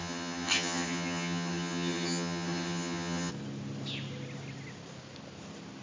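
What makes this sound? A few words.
football kick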